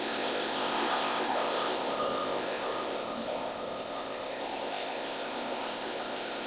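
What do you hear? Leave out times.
Blower of a DIY fluid-bed coffee roaster running steadily, forcing heated air up through a glass chamber of green coffee beans early in the roast, a constant rush of air with a faint steady whine.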